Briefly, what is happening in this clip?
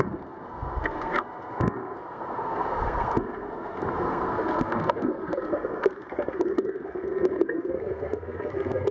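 Underwater noise on a diver's camera: muffled rushing and gurgling water with irregular low thumps.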